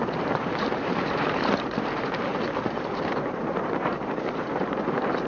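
Steady rushing wind noise on the microphone with many small crackles, from the live location sound of an old Super 8 dual-track magnetic film.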